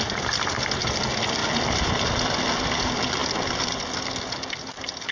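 Mini Springtail dog sulky rolling along a paved road behind a two-dog team: steady wheel and road noise with small rattles and clicks, fading out near the end.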